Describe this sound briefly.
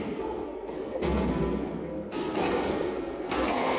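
Squash ball being hit back and forth in a rally.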